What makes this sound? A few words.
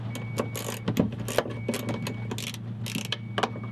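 fuel pump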